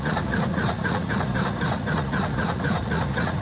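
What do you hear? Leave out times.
Light aircraft's propeller engine running, heard from inside the cabin.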